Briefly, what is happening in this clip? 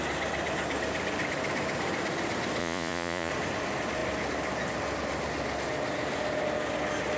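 GM G22UB diesel locomotives passing close by, engines running loud and steady.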